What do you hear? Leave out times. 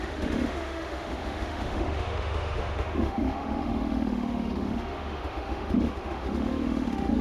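Beta enduro motorcycle engine running at low revs, blipped up in repeated bursts of throttle as the bike is worked slowly over rocks, with a few sharp knocks in between.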